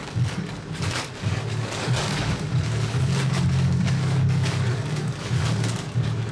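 White plastic courier mailer being crinkled and torn open by hand: a dense, irregular crackling and rustling of thin plastic.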